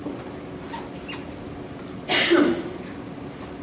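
A person coughing once, sudden and loud, a little past halfway, over quiet room tone with a few faint clicks earlier on.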